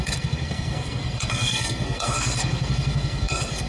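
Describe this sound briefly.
Thick curry being scooped out of a metal cooking pot into a steel dish.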